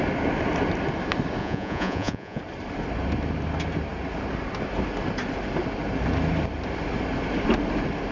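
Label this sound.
pickup truck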